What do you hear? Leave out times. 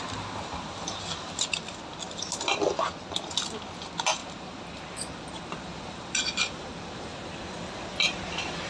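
A hand mixing cooked rice in a steel bowl, the bangles on the wrist clicking against each other and the bowl in irregular sharp clinks, with soft squishing of the rice.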